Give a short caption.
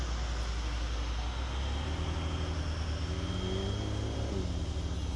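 Car engine idling close by with a deep steady rumble.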